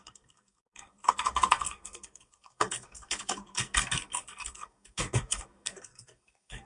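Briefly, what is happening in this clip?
Typing on mechanical keyboards in about five short bursts of rapid key clicks with brief pauses between: first the smoother, less noisy linear red switches of a Portronics Hydra 10.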